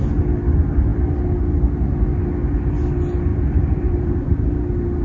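A boat motor running steadily, a constant low rumble with an even hum.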